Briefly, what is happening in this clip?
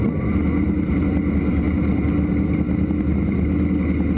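Vintage modified race car's engine running at a steady low speed, heard from inside the cockpit.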